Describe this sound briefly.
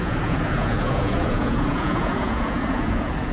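Street traffic: a car passes close by.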